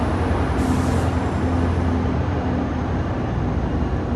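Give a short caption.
NJ Transit PL42AC diesel locomotive approaching and passing close by.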